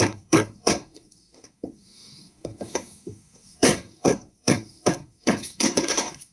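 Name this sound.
battery pack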